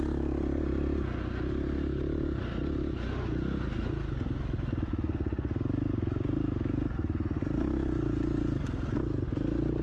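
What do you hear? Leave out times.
Off-road dirt bike engine running hard under a rider.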